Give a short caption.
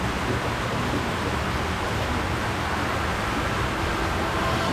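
Steady low rumbling background noise with a hiss over it, like running machinery.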